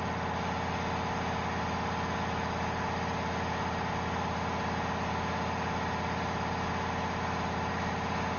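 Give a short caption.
WALTER GK 880-5.5/500 P electric piston air compressor running steadily under load as it pumps up its 500-litre tank.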